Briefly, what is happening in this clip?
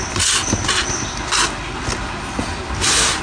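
Hand spray bottle squirting water onto a frog foam nest, again and again.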